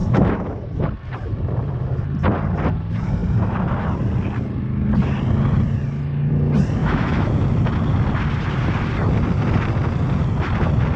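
Motorcycle riding along a road: engine hum under heavy wind buffeting on the microphone. The steady engine note gives way to wind noise about six and a half seconds in.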